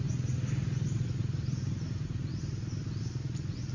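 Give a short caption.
Outdoor ambience.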